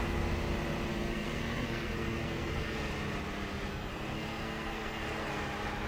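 Off-road 4x4's engine running steadily as it drives, a low rumble with a steady droning pitch.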